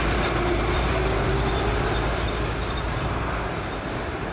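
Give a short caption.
Boeing 777-300ER's GE90 turbofan engines passing low overhead on landing approach.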